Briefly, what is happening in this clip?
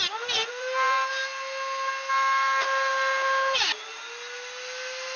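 Dremel rotary tool with a metal cut-off wheel grinding into a metal T-nut blank: loud grinding, with the motor's high whine dipping in pitch each time the wheel bites.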